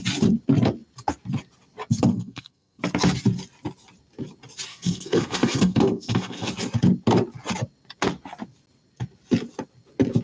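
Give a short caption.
Shrink-wrapped hobby boxes being pulled out of a cardboard case and set down on a pile: irregular scraping, sliding and light knocks of cardboard and wrapped boxes, in quick clusters with short pauses.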